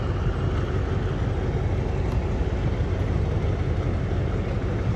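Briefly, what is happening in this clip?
Alsthom diesel-electric locomotive running as it hauls a passenger train slowly past, a steady low rumble.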